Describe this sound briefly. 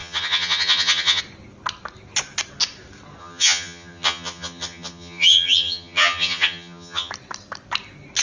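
Pet budgerigar chattering.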